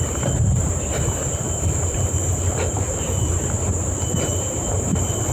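Steady, high-pitched drone of forest insects, with a few faint footsteps on a gravel path.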